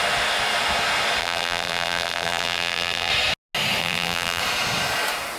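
Electric stand mixer running steadily on low speed, its beaters churning a thick casein gesso. The sound cuts out for an instant about three and a half seconds in, then fades away near the end.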